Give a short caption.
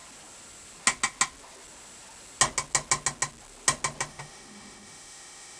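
A hand patting and pressing a lump of freshly churned butter on a board, in short runs of quick wet pats.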